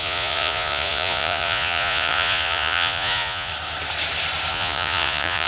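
Indian Railways diesel locomotive passing at close range with passenger coaches, its engine running steadily with a low pulsing beat. A steady high whine sits above it, rising slightly in pitch.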